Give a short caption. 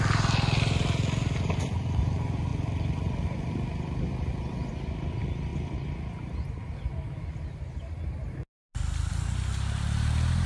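An engine running steadily.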